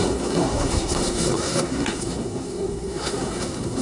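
Coke forge fire crackling faintly: a few sparse ticks and clicks, one a little louder about two seconds in, over a low steady hum.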